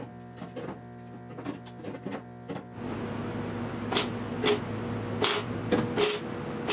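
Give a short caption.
Hammer taps on the steel roof edge as the roof finishing piece is dressed to fit.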